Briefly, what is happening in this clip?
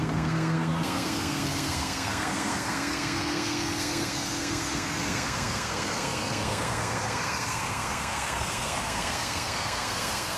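Electric unicycle riding on wet pavement in rain: a steady hiss of tyre spray and wind on the microphone.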